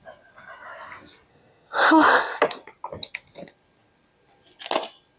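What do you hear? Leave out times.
A woman sighing and breathing heavily, with scattered small clicks and rustles.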